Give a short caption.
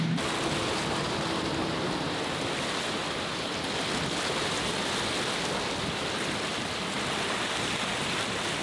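Outboard-powered center-console boats running through rough inlet waves, their engine drone over a steady wash of surf and spray, with wind on the microphone.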